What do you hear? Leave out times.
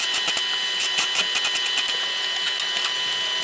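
MIG welder welding thin steel door-frame metal.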